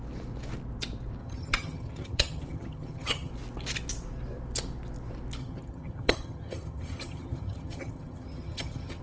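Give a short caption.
Person biting and chewing kernels off an ear of seafood-boil corn on the cob, close to the microphone: sharp crunches and mouth clicks at irregular intervals.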